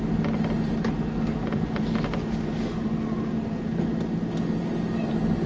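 Car engine running steadily at low speed, heard from inside the cabin as the car creeps forward, with a few light clicks and creaks in the first half.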